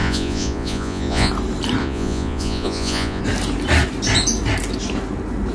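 Close-up eating by hand: irregular wet clicks and smacks of chewing and of fingers mixing rice with fried potato on a steel plate, over a steady low hum.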